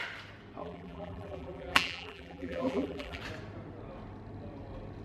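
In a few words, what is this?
cocktail shaker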